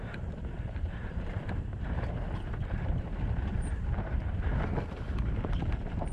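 Wind buffeting the microphone of a mountain bike riding down a dirt forest singletrack, with tyre noise and scattered knocks and rattles from the bike over the ground.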